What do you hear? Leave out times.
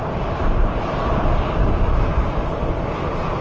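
Jet noise from a Boeing 737-800's CFM56-7B turbofan engines running, a steady noisy roar.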